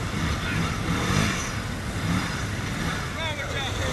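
An ATV engine running low and steady, with indistinct voices in the background.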